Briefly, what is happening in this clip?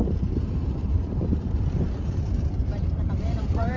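A car driving at road speed, with a steady low rumble of road and wind noise from inside the cabin.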